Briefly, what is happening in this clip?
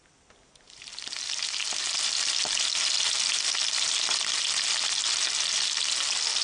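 Food sizzling in a hot frying pan.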